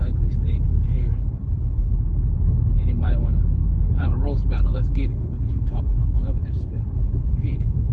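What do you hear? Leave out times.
Car cabin while driving: a steady low engine and road rumble.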